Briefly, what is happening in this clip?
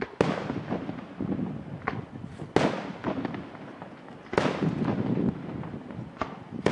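Aerial firework shells bursting in rapid succession.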